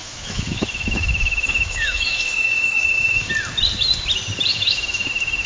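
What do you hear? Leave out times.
Field ambience of insects and birds.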